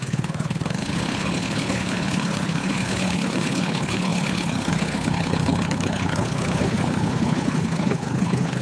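Engine of a large RC scale model Zlin Z 242 L running steadily while the model taxies on grass, its propeller turning.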